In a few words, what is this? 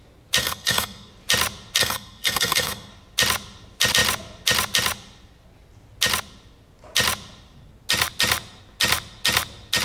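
typewriter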